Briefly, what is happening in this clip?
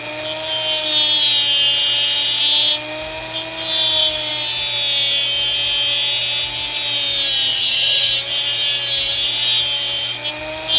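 Handheld rotary tool spinning a thin abrasive cut-off wheel into the hardened steel of an old broken screwdriver tip. The motor whines steadily, wavering in pitch as the wheel loads up. Over it comes a high grinding hiss in repeated bouts, broken by short pauses as the wheel is lifted off.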